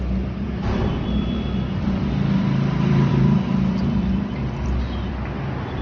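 A motor vehicle's engine running, a low rumble that swells to its loudest a little past the middle and then eases off.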